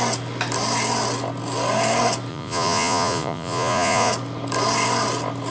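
Small hobby micro servo's motor and gear train whirring as it sweeps back and forth, about once a second, with a brief pause at each reversal. Within each sweep the pitch rises and falls as the servo speeds up and slows down, following a slow sine-wave control signal.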